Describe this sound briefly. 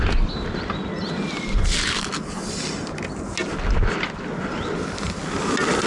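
Archery equipment being handled, with rustling and several sharp clicks.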